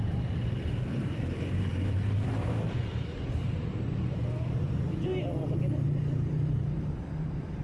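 City street traffic at night: vehicle engines running in a steady low rumble as jeepneys and cars pass close by, with faint voices of people around.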